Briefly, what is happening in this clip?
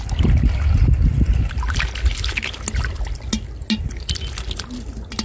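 Shallow muddy water trickling and sloshing over sand and bamboo sticks, with irregular splashes and slaps as trapped fish thrash in it.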